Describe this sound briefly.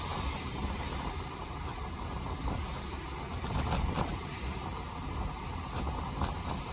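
Road noise heard inside a moving car's cabin: a steady low rumble of the car and its tyres on wet, slushy pavement, with a few faint brief knocks.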